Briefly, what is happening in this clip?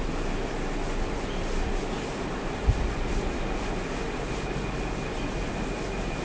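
Chalkboard being wiped with a duster: a steady rubbing.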